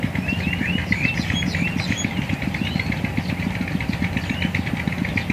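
Many small birds chirping in short, arched calls over a rice paddy, with a steady low hum underneath.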